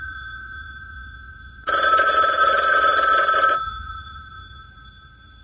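Telephone ringing: the tail of one ring fades away, then a second full ring of about two seconds starts about one and a half seconds in, its tones lingering and dying away afterwards.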